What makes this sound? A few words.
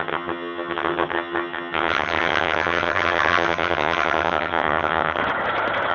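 tractor engine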